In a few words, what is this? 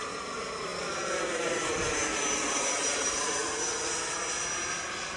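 model jet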